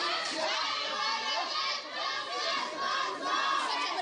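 A crowd of women and girls chanting protest slogans together, loudly, with a short break about halfway through.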